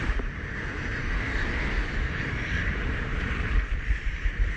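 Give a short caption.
Motocross bike engine revving up and down repeatedly as it is ridden hard, heard from an onboard action camera under a heavy low rumble.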